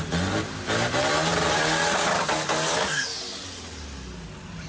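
Diesel pickup truck engine revving hard as the truck launches with wheelspin, its pitch climbing for about three seconds. The sound then drops away quickly as the truck pulls off.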